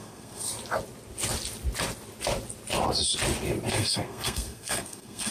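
Light, irregular knocks and clicks of kitchen work, utensils and food being handled on a board or pan, about two a second with the loudest knocks around the middle.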